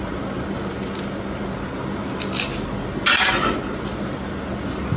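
A small knife paring and cutting a firm green fruit held in the hand: a few faint scrapes, then one loud, crisp cut a little past halfway.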